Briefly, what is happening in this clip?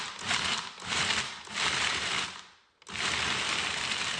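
Food processor pureeing frozen peppers.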